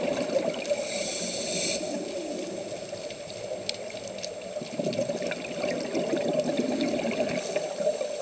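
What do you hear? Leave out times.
Scuba diving ambience through a camera's underwater housing: a steady muffled rush of water and bubbles.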